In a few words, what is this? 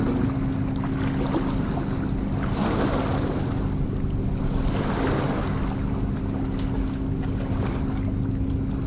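waves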